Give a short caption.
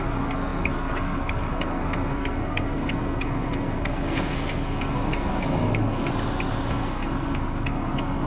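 Car engine running, heard from inside the cabin, with the even ticking of the car's flasher relay over it. A thin high-pitched whine comes and goes.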